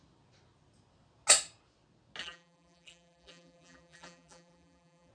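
A small brass bowl set down against another metal bowl with a sharp metallic clink about one and a half seconds in, then a softer clink with a short ring. A few light wet clicks follow as fingers mix rice and curry on a metal plate.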